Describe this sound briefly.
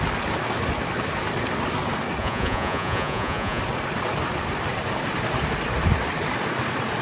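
Running water.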